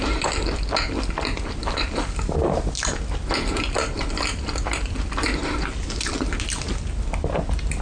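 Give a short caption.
Close-miked chewing of a crisp waffle filled with whipped cream: many small crunches and wet mouth clicks, steady throughout.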